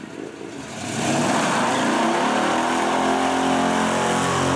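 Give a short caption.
BMW E30 doing a burnout.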